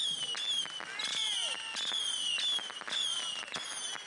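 Ground firework on the pavement firing a rapid string of whistling shots: about two whistles a second, each dropping slightly in pitch, with sharp cracks and pops between them.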